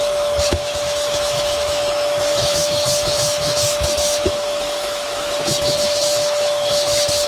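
Vacuum cleaner with a brush head attached, running with a steady high whine over a rushing hiss. The hiss swells twice, in the middle and again later, as the brush is scrubbed over the surface.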